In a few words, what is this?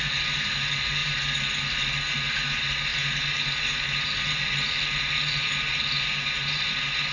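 CNC mill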